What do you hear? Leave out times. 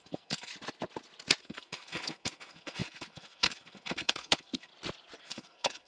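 Kitchen knife chopping rhubarb stalks on a cutting board.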